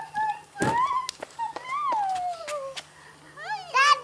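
Wordless high-pitched excited vocalizing, squeals and long sliding 'aww'-like cries, with a single knock about a second in.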